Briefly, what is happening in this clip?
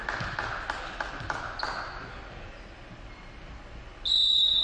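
Volleyball play on a gym floor.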